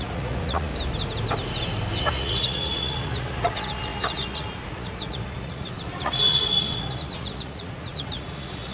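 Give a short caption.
Hen clucking in short, scattered notes over a steady run of quick, high, falling peeps from her chicks, with a few bursts of leaf rustling.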